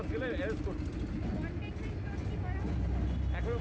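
Street traffic noise under people's voices, with a low engine rumble that swells loudest about three seconds in.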